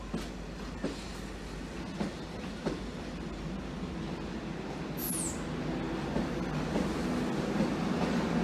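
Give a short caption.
Carriages of a locomotive-hauled V/Line passenger train rolling past on steel rails.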